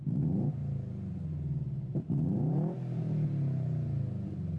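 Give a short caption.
2011 Subaru Impreza WRX STI's 2.5-litre turbocharged flat-four heard at the tailpipes of a Milltek turbo-back exhaust.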